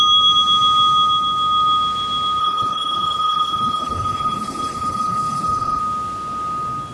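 A meditation bell struck once, ringing on with a clear tone that fades slowly and wavers, marking the end of the sitting.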